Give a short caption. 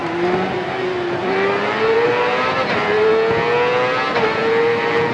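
Sportbike engine heard from the rider's seat, pulling hard with its note climbing through the gears.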